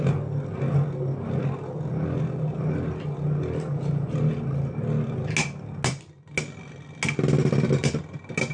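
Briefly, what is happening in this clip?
Light scattered clicks.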